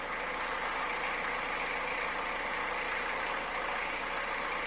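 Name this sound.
car engine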